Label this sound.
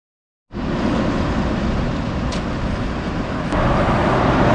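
traffic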